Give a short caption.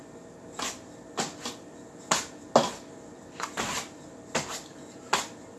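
Rattan ring knocking and clacking against the forearms and hands during ring drills.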